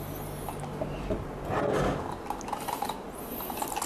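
Plastic gyroball being handled while its rotor is swiped by thumb to spin it up, with a loud rubbing swipe about one and a half seconds in and light plastic clicks after it. A faint high whine of the briefly turning rotor comes near the start and again near the end. The rotor does not catch, so this start attempt fails.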